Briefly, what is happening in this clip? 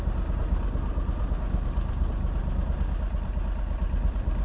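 Engine noise from vehicles running.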